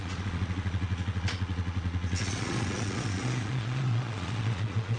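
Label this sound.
ATV engine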